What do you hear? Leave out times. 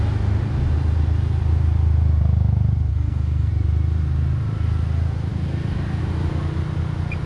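A small quadcopter drone's propellers whine as it lifts off from a hand.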